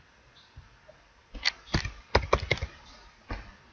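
Computer keyboard keystrokes: about six sharp clicks in quick succession, starting about one and a half seconds in, as digits are typed into a form.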